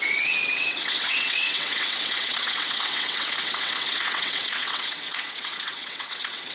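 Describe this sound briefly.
Heavy rain falling steadily on a concrete rooftop, a steady hiss, with a stream of water from above splashing onto the concrete.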